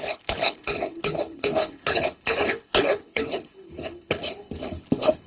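A steel ladle clinking and scraping against a metal kadhai and steel plate while stir-fried moringa leaves are scooped out, in a quick run of sharp clinks about three a second.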